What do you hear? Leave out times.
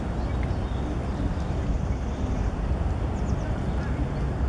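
Steady low outdoor rumble, with a few short low-pitched animal calls.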